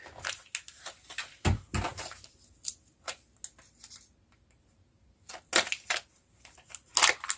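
Kinder Joy egg packaging being opened and handled: scattered clicks, taps and crinkles of plastic and foil wrapper, with a quiet pause in the middle and a quick cluster near the end.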